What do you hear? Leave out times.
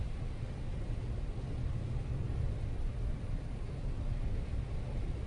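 Car driving at highway speed on a rain-soaked road, heard from inside the cabin: a steady low road and engine rumble with a fainter hiss of tyres on wet pavement and rain.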